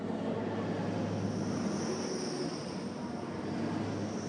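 Hull Trains Class 180 diesel multiple unit passing close at speed: a loud steady rush of wheels and engines, with a high whine coming in about two seconds in.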